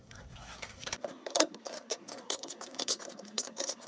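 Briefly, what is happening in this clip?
Solvent (extraction naphtha) poured from a plastic jerrycan through a hose into a small plastic box of derailleur parts, trickling and splashing.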